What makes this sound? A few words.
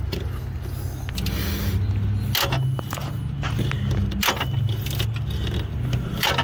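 ratchet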